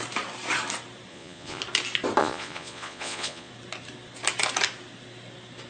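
Crinkling and rustling of a metallized anti-static bag as the ESP32 camera module is taken out of it, in several short bursts with light clicks of small parts being handled.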